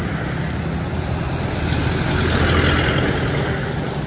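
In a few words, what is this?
traffic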